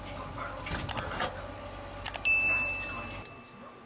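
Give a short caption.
A refrigerator door being opened.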